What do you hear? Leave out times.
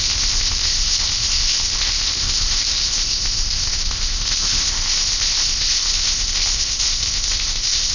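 Food frying in butter in a skillet: a steady sizzle peppered with small pops and crackles.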